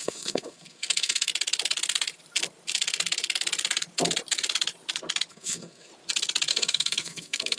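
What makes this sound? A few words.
felting needle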